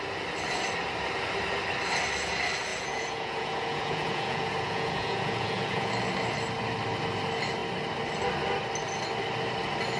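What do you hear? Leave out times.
Belt-driven bench grinding wheel running with a steel hammer head pressed against it, a steady rasping grind over a high whine from the spinning wheel and drive.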